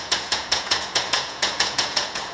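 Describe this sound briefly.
Rapid airsoft fire.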